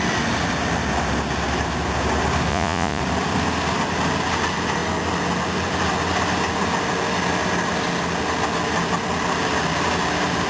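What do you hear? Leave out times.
A Caterpillar 651B wheel-tractor scraper being push-loaded by Cat D10N and D10T bulldozers pushing in tandem behind it. The heavy diesel engines run hard under load in a steady, loud drone while the scraper's bowl fills with dirt.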